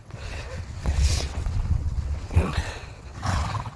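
A horse cantering on a soft arena surface, its hoofbeats muffled under a low rumble.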